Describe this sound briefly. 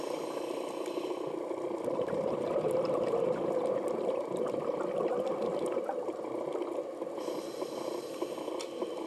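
Scuba diver's regulator breathing underwater.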